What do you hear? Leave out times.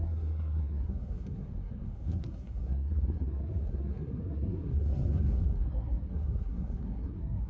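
Car driving, heard from inside the cabin.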